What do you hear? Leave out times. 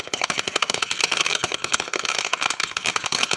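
Heavy Load Hellcat sprinkler cake firing.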